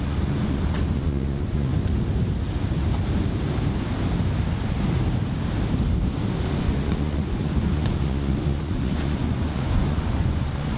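Wind rumbling steadily on the microphone, with surf washing on the shore underneath.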